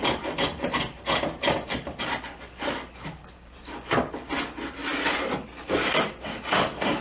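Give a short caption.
Small hand plane cutting along the rebate edge of an old wooden door held in a bench vise, squaring it and cleaning off old paint.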